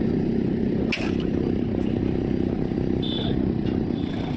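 A small engine running steadily with a rough, low rumble, with a light click about a second in.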